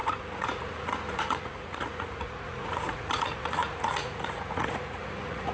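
Plastic parts of a manual juicer clicking and clattering as they are twisted and fitted together, in irregular clusters of light clicks.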